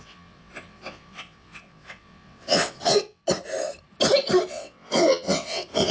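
A few faint clicks, then a girl coughing repeatedly, about eight short coughs in the second half, acted out as a doll choking on a cookie.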